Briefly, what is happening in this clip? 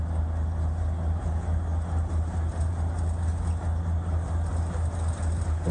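Steady low drone of road and engine noise from a moving road vehicle, heard from on board.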